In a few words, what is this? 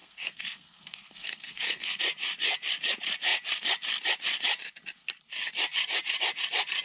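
rasping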